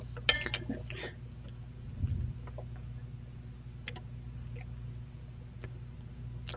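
Shimano 105 ST-5800 shifter's ratchet mechanism worked by hand: one sharp metallic click with a brief ring about half a second in, as a pawl releases and snaps onto the next ratchet tooth. A few faint small clicks and taps follow.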